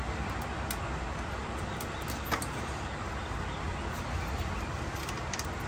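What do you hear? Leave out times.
A few light, isolated clicks and taps of parts and hand tools being handled on the engine's top end, over a steady low background hum.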